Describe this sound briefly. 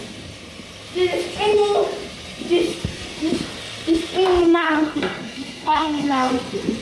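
A voice making short wordless 'oh' exclamations, about six of them, each sliding up and down in pitch, with faint clicks between them.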